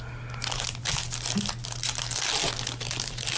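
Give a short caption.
Plastic shrink wrap and a trading-card pack wrapper being torn open and crumpled by hand, in irregular crackles and sharp snaps. A steady low hum runs underneath.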